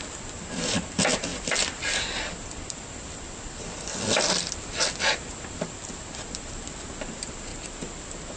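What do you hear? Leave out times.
Knife chopping raw duck on a wooden cutting board.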